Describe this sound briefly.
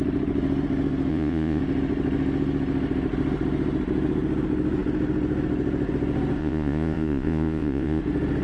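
Ducati 1199 Panigale's Superquadro V-twin idling steadily through a Vandemon titanium undertail exhaust.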